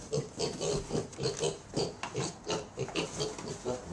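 Young pet pigs grunting in a quick series of short grunts, about three or four a second.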